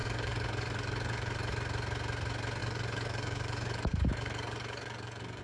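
Vehicle engine idling steadily, with two sharp knocks a little over three and a half seconds in, then fading away over the last couple of seconds.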